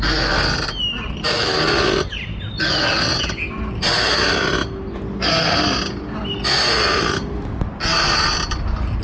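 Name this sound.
swing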